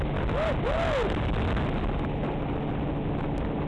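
Tow boat's engine running at speed under heavy wind buffeting the microphone. About a second in, a voice gives two short rising-and-falling whoops.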